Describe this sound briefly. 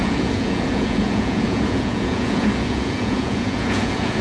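The Deccan Express Vistadome passenger coach under way, heard from inside the coach: a steady low rumble of the wheels on the rails.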